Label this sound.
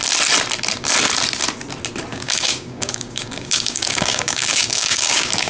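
foil wrapper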